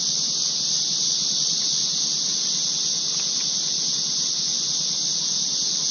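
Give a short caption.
Steady, high-pitched buzzing drone of a summer cicada chorus, unbroken throughout.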